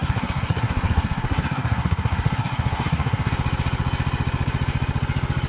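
Kohler Courage engine on a Craftsman riding mower running steadily, with an even, rapid exhaust pulse.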